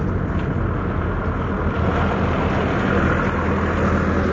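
An engine running steadily under a loud rushing noise, with a constant low hum.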